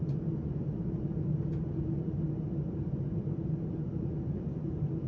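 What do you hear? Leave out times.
Steady low rumble of a Boeing 787-10's GEnx engines and airflow, heard from inside the passenger cabin, even and unchanging throughout.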